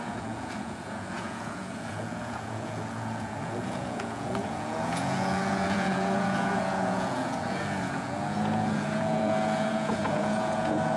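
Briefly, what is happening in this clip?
Outboard motor of a racing river boat running at high revs.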